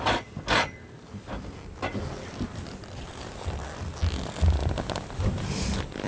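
Tent fabric and poles being handled while a tent is put up: two sharp rasping strokes in the first second, then quieter rustling.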